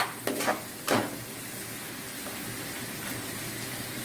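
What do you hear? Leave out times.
Shrimp and tomatoes sizzling in a pan as they are stirred, with a steady frying hiss.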